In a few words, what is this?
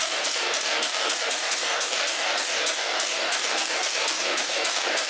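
rifle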